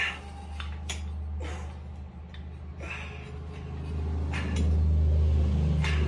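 A steady low rumble that swells to its loudest about five seconds in, with several short knocks spread through it.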